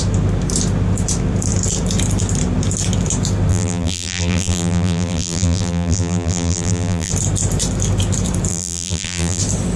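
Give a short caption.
Crinkling of plastic candy wrappers being unwrapped by gloved hands, in several bursts.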